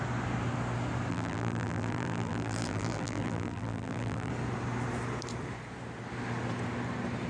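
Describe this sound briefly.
Steady hum and rushing fan noise of a newly installed York packaged rooftop air-conditioning unit running.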